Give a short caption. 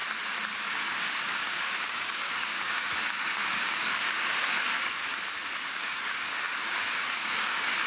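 Large audience clapping: a long, steady round of applause.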